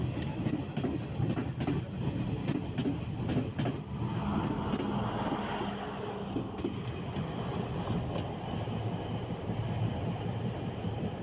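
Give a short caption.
Sri Lanka Railways Class S12 diesel multiple unit running past, its wheels clattering rhythmically over the rail joints.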